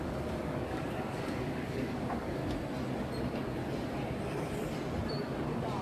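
Steady rumbling hum of a busy shopping mall's interior, with escalator machinery and ventilation and a few faint ticks.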